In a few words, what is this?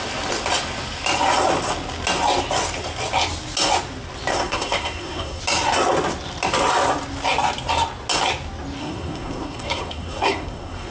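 spatula stirring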